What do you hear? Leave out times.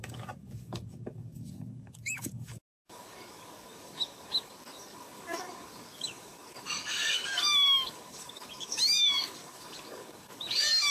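Ducklings peeping.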